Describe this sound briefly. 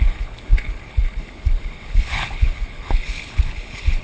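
Irregular low bumps and rumble from a chest-mounted GoPro HD Hero as the wearer's body moves and the housing is buffeted, over a soft hiss.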